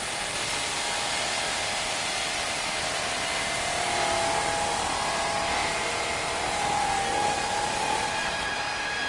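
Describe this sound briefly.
Water-cooled diamond saw blade of an automatic stone cross-cutter cutting through a granite slab: a steady grinding hiss with high whining tones from the spinning blade. The sound shifts abruptly a few times.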